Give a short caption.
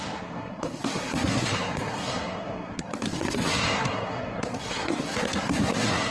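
Consumer firework cakes firing aerial shells in a dense, continuous barrage: rapid bursting reports one after another, with crackle running through.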